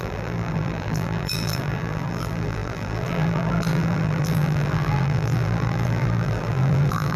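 A few sharp clinks of a metal spoon against a ceramic bowl during a meal, the loudest about a second in, over a steady low hum.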